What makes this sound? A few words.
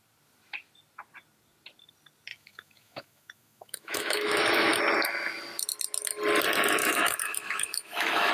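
hand mixer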